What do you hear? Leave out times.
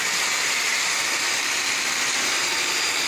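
Electric sheep-shearing clipper running steadily as it shears a sheep's wool, a constant motor whine with a high tone over it.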